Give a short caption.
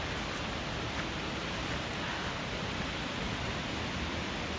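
Waterfall close by: a steady, loud rush of falling water.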